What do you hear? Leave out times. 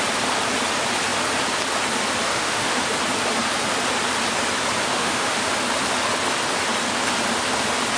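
Steady rush of flowing water, like a stream or small waterfall.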